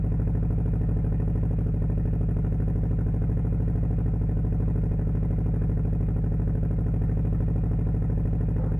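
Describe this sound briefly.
Subaru Impreza WRX STI's turbocharged flat-four boxer engine idling steadily, heard at the tailpipe of its HKS Super Fire Racing M40i exhaust while it warms up after a cold start.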